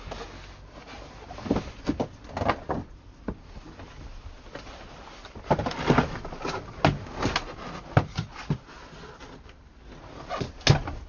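Carpet being pulled off a motorhome's plywood dashboard and the dash being worked on by hand: irregular scrapes, rustles and knocks in clusters, with the sharpest knock a little after ten and a half seconds in.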